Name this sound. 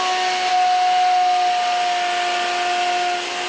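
router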